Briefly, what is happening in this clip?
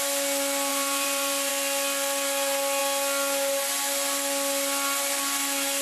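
Small rotary tool running at a steady pitch, cutting a V groove along a crack in a polypropylene headlight housing tab.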